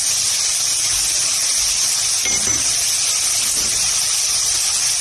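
Chopped onions sizzling steadily in hot oil in an aluminium kadai, sautéing with whole spices. A couple of light clinks come about halfway through.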